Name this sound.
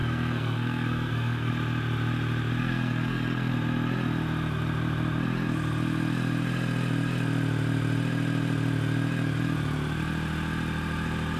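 motorcycle engine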